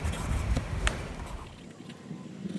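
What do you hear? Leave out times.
Pelikan M805 fountain pen's 18k gold medium nib writing on notebook paper: a faint sound of the nib gliding across the page, smooth with a little feedback but not scratchy.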